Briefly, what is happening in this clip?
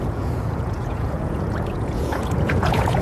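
Shallow lake water splashing and lapping around a wading Boston Terrier.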